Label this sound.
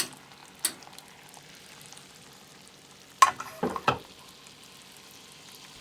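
boiling caramel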